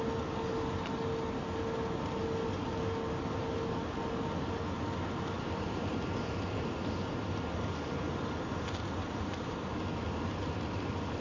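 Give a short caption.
Cabin noise of an Airbus A320 on final approach: its IAE V2500 turbofans and the rushing airflow make a loud, steady drone with a steady hum running through it.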